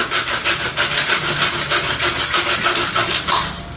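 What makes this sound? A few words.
vegetable slicer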